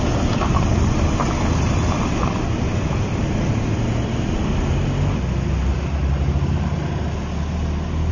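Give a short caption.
Diesel goods truck's engine running as it passes close by and pulls away uphill around a hairpin bend, its low engine note with road noise slowly fading.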